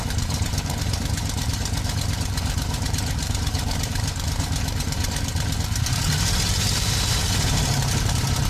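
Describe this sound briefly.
Daimler-Benz DB605 inverted V12 of a Messerschmitt Bf109G-2, heard from inside the cockpit, running steadily at low power on the ground.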